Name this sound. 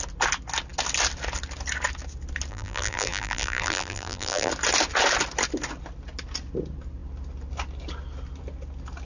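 card packaging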